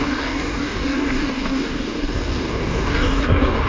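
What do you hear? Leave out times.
Mountain bike running down a dirt bike-park trail: steady wind on the microphone and tyre rumble, broken by several brief lulls.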